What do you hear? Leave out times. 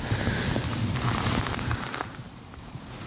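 Footsteps crunching in snow.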